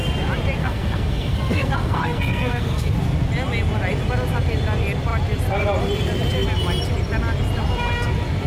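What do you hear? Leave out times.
A woman speaking continuously into press microphones, over a steady low rumble.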